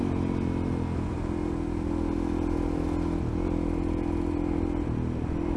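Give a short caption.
Suzuki DR-Z400E's single-cylinder four-stroke engine under way. It holds a steady cruise.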